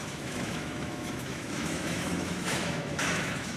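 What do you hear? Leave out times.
Heavy doors and gate of an old Otis freight elevator working.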